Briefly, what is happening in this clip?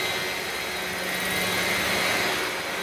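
Radio-controlled scale model helicopter running as it lifts off and hovers: a steady, dense rotor and motor whir with a thin, steady high whine.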